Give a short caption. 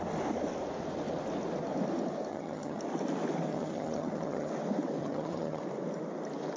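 Sea waves washing and churning among breakwater tetrapods: a loud, steady rushing wash with no let-up.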